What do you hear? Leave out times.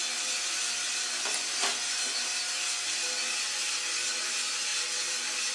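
IRoaster 600 coffee roaster running mid-roast: a steady whirring hum of its fan and rotating drum with beans tumbling inside.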